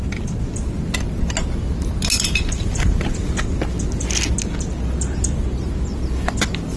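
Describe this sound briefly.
Cats eating: small irregular crunches and clicks of dry kibble being chewed, along with a cat lapping milk from a bowl, over a low steady background rumble.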